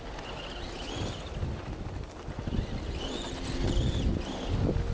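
Arrma Granite Voltage RC truck's brushed electric motor whining up and back down twice as the truck speeds up and slows. Wind rumbles on the microphone throughout.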